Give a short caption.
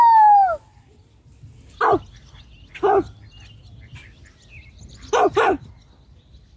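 An animal calling loudly and repeatedly.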